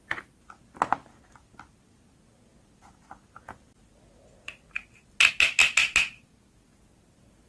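Hard plastic toy food pieces being handled: a few soft taps and clicks, then a quick run of about six sharp plastic clacks as a toy ice cream cone and its pink ice cream top are handled together.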